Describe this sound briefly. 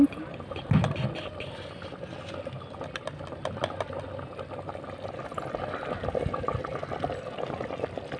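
A pot of curry boiling, a steady low bubbling.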